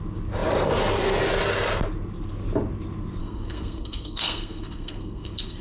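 Kitchen handling noises as an olive oil bottle is picked up and its cap worked open: a rustle lasting about a second and a half, then a few sharp clicks and knocks, the loudest about four seconds in.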